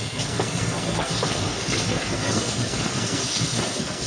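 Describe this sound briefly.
Steam train hauled by the GWR 0-6-0 locomotive 3205 running slowly into a station: steam hissing, with wheels clicking over rail joints and points.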